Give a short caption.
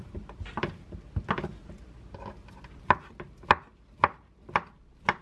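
Kitchen knife chopping green onions finely on a wooden cutting board.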